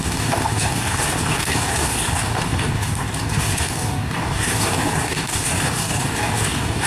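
Hooves of a pair of bullocks and a plough sloshing through flooded paddy mud, with a steady low rumble of wind on the microphone and a few faint splashes and clicks.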